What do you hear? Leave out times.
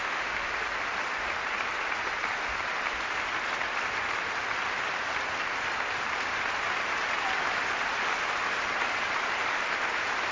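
Large concert-hall audience applauding steadily.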